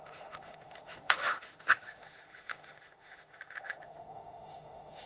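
A small plastic case handled by hand: two loud sharp clacks a little over a second in and about half a second later, then lighter ticks and scrapes.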